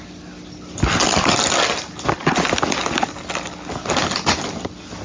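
Rustling and crinkling from something being handled close to the microphone, starting about half a second in with a dense burst, then scattered small clicks and rustles. A faint steady hum sits underneath.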